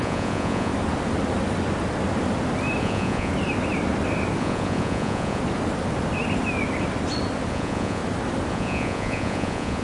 Las Tourasses, Gabre, France - Near Gîte Barané
Birds, wind, water, bee, Zoom H6